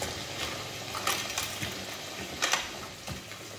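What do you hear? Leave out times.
Steady rain hissing on a war film's soundtrack, with a few deep low rumbles and scattered sharp clicks, played through a Klipsch home-theater speaker system and picked up by a phone microphone in the room.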